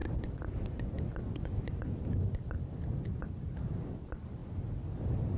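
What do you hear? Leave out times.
Fingers rubbing and squeezing a fluffy microphone windscreen held close to the microphone: a low muffled rustle with frequent irregular sharp crackles.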